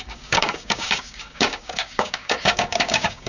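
Hard plastic parts clicking and knocking irregularly as a Rule pump is pushed down into a plastic shower drain box and snapped into place.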